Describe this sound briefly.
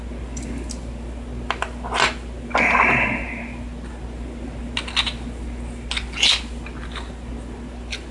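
Small metal clicks and taps from tweezers and Euro cylinder lock parts being handled on a tabletop during assembly.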